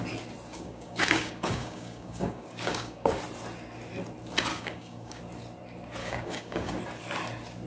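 Soft, sticky pizza dough being kneaded by hand in a plastic basin: a plastic-gloved hand presses and folds it, making faint, irregular squishes.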